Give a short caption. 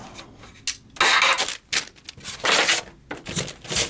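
Packaging being handled during unboxing: plastic bags, tissue paper and cardboard rustling and crinkling in irregular bursts, with a few knocks as parts are lifted out of the box.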